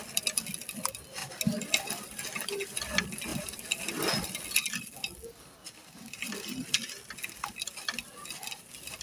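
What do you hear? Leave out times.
Dry red sand-cement crumbled by hand, its grit pouring into a clay pot: a steady gritty crunching with many small crackles and patters of falling grains.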